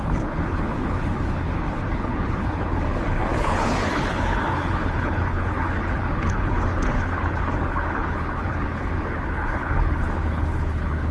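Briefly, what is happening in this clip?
Road noise of a car driving, recorded from the moving vehicle: steady tyre and engine rumble.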